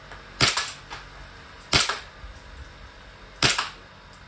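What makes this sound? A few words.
airsoft pistol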